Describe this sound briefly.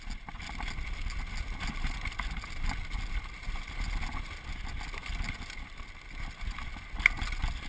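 Wind buffeting the microphone over the rumble and rattle of a mountain bike riding fast down a rough, rocky dirt trail, with small knocks from the bike over bumps throughout.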